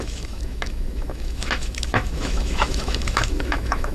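Small, irregularly spaced clicks and light scrapes of a steel spring bar tool working at the lug of a Seiko VFA watch case, prying out the spring bar that holds the strap.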